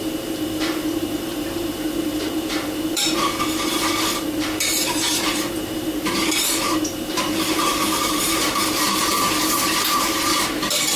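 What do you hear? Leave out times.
Wire balloon whisk stirring milk, butter and sugar in a stainless steel saucepan, the wires scraping and now and then clinking sharply against the pan. A steady low hum runs underneath.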